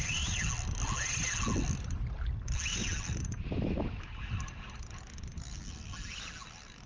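Spinning fishing reel being cranked in repeated turns, its gears whirring, as a hooked fish is reeled in; wind buffets the microphone.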